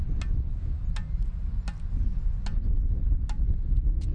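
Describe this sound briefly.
A squash ball bounced up repeatedly off the strings of a squash racket.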